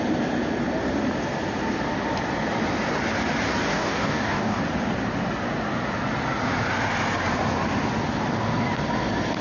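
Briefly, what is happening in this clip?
Two coupled Tatra trams running past close by on street track, with a steady rumble from the wheels on the rails.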